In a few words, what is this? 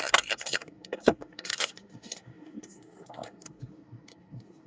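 foil pack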